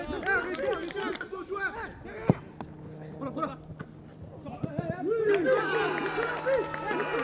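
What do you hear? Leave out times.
Several men shouting and cheering over one another after a goal.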